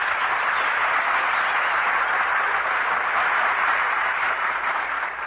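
Studio audience applauding steadily, greeting the performers as they take over from the announcer, then dying away near the end; heard through an old radio broadcast recording that cuts off the high end.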